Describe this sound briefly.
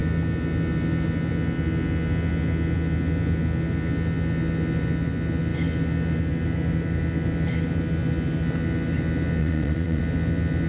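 Steady cabin drone of an airliner climbing after takeoff: engine and airflow noise with a strong low hum and a few steady high whining tones.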